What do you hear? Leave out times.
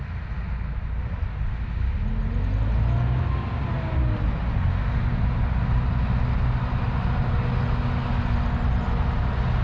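Fendt 718 Vario tractor engine running.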